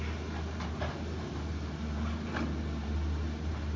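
Volvo excavator's diesel engine running with a steady low drone as the machine swings its long-reach boom, with a couple of faint brief ticks over it.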